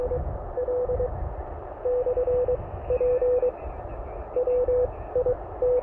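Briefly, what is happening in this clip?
Morse code (CW) copied on an Elecraft K1 transceiver's speaker: a single steady tone keyed in dots and dashes by a distant station, over a bed of receiver hiss and band noise.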